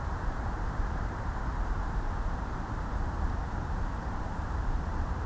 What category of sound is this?
Soundscapes > Nature